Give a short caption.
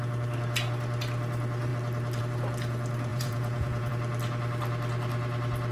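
Crunching and chewing of raw cabbage leaves close to the microphone, heard as scattered sharp crackles, over a steady low hum.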